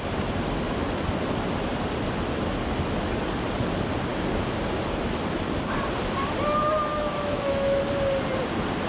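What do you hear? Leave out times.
Small cascading waterfall: a steady rush of falling water.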